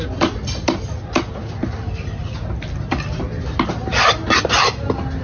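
A heavy fish-cutting knife chops three times on a wooden log block, about two strokes a second, then, about four seconds in, three rasping scrapes as the cut fish pieces are swept off the block.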